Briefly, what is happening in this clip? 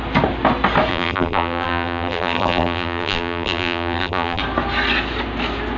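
Silicone basting brush and wooden cedar plank tapping and knocking against a frying pan while the plank is brushed: an irregular scatter of light clicks and taps over a steady low hum.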